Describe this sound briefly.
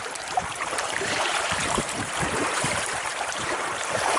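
Small waves lapping and splashing over the pebbles and rocks of a gravel reservoir shore, with wind blowing over the water.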